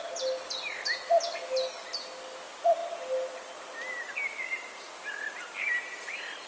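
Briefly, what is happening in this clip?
Wild birds singing: several songbirds give short whistled phrases and high rapid trills.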